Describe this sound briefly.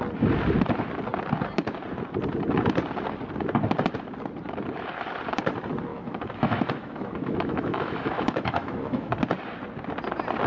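Aerial fireworks display.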